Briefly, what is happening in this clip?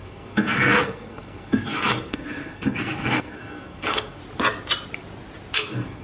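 Putty knife and spatula spreading and scraping filler paste over the rusty sheet metal of an oil-lamp part.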